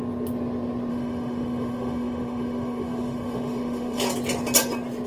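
A steady mechanical hum with a constant low tone, like a running appliance or air conditioner. About four seconds in come a few short clicks and rustles of handling.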